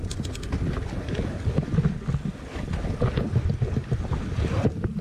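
Wind buffeting an action camera's microphone while a mountain bike rides a dirt jump trail, under an uneven rumble of tyres on dirt.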